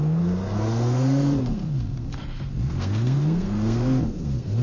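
1999 Toyota Camry's engine heard from inside the cabin while driving, revving up and dropping back twice, with a third climb starting near the end.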